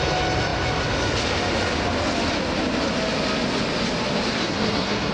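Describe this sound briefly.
Boeing 787 Dreamliner's GE turbofan engines as the airliner flies low overhead with gear down: a loud, steady jet roar with several whining tones that slowly fall in pitch as it passes.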